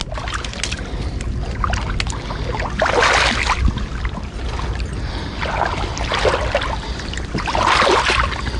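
River water splashing and sloshing around a half-submerged log, in louder surges about three and eight seconds in, over a steady low rumble. A sharp click comes less than half a second in, with a few fainter ones after.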